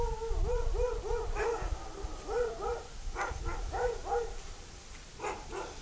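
A dog whining: one held note about a second long, then a run of short rising-and-falling whimpers, about three a second, giving way to a few sharper yips.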